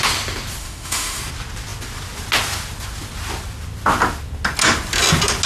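Irregular knocks and rustling of people getting up and walking, then a wooden door's handle and latch clicking as the door is opened, the loudest click about five seconds in.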